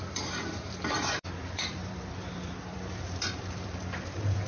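Chowmein noodles stir-fried in a pan: steady sizzling with three sharp clicks of a utensil against the pan.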